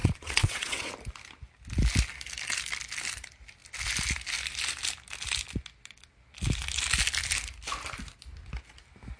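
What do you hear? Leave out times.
Clear plastic packaging crinkling and rustling in irregular bursts as hands rummage through bagged clothes in a cardboard box and lift them out.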